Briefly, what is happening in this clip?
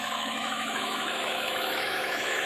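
Cummins QSZ13-G3 13-litre inline-six diesel generator set running steadily at constant speed on a test bench, a loud, even engine and radiator-fan noise with a low steady hum.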